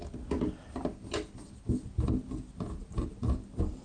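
Hand screwdriver driving a power-supply mounting screw into the back panel of a PC case. It makes a run of short, irregular clicks and scrapes as the screw is turned in and the driver is regripped.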